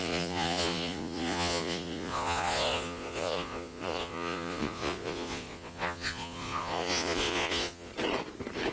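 Close-miked eating sounds: a person biting and chewing crunchy food, with irregular crisp crunches and wet mouth clicks.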